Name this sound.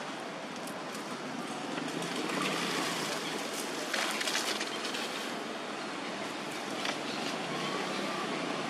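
outdoor ambience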